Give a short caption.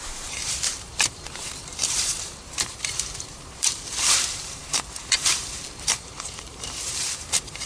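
Folding shovel digging into soil and leaf litter: sharp chops of the blade striking the ground at irregular intervals, with scraping and rustling of dead leaves between them.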